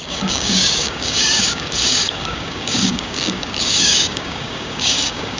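Fly reel's click-pawl drag buzzing in about eight short, irregular bursts as fly line is pulled off the reel.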